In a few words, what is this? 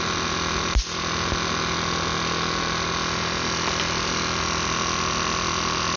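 capacitor discharge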